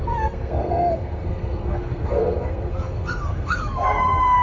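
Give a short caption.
Pinscher puppy crying.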